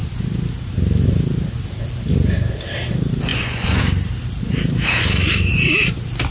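Domestic cat purring close up, a low steady rumble that swells and eases about once a second.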